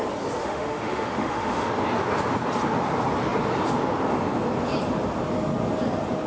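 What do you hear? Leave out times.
SMRT C751B metro train running, heard from inside the carriage.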